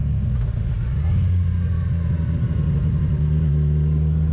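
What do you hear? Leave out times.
Motorcycle engine running at a steady cruising speed.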